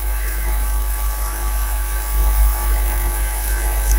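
Steady low electrical mains hum in the recording, with a faint hiss and no speech.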